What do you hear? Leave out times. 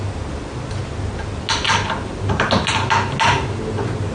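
Sharp, irregular metal clicks and clinks, some single and some in quick clusters, from hands working a wheel's hub fitting on the steel frame of a folding beach wagon.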